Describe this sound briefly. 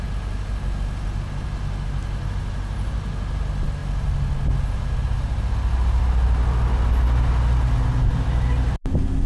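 Steady low engine and road-traffic rumble.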